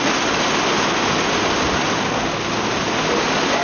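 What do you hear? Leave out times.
Steady hiss of rain falling on a roof.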